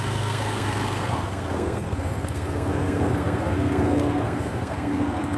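An engine running steadily, heard as a low, evenly pulsing hum. A higher drone swells and fades over the later seconds.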